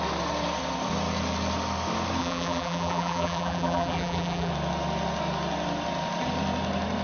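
Benchtop oscillating belt sander running with a steady whine while the edge of a solid ash board is sanded against the belt; the motor stops near the end.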